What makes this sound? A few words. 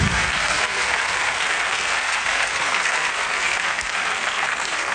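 audience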